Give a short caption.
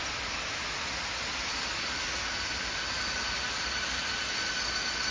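Heavy rain pouring steadily in a windy thunderstorm.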